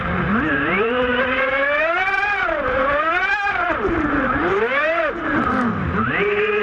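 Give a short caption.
Radio-controlled boat's motor heard close up from on board, its pitch rising and falling again and again as the throttle is worked.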